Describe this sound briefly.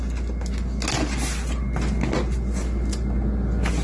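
Cardboard laptop box being handled and opened.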